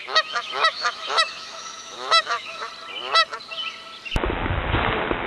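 A series of about seven short honking bird calls, each a quick rise and fall in pitch. About two-thirds of the way through they cut off suddenly and give way to a steady, loud rushing noise.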